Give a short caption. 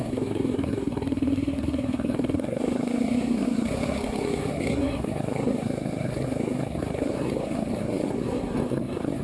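A 2005 Bombardier DS650X quad's single-cylinder four-stroke engine running loud and close while the quad is ridden, its note rising and falling with the throttle.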